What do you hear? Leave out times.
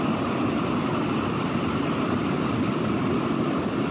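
Small surf breaking on a sandy beach, a continuous rush of waves with foam washing up the shore.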